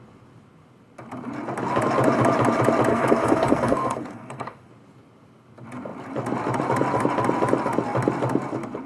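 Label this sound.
sewing machine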